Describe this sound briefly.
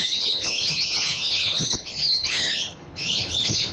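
A flock of caged small parrots, budgerigars and peach-faced lovebirds, chattering and chirping continuously in high, busy calls, with a few brief breaks.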